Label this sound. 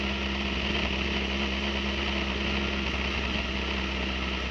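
motorcycle engine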